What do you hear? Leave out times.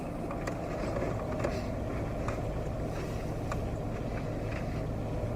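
Steady low hum of a car idling, heard inside the cabin, with faint irregular clicks and smacks of someone chewing a mouthful of fried chicken sandwich.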